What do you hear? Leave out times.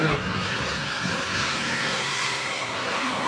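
Historic rally cars driving hard through hairpin bends, one after another.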